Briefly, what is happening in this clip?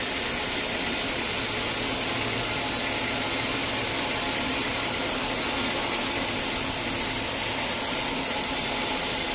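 Band sawmill running with its blade sawing through a teak beam: a steady, loud mechanical noise with a sawing hiss.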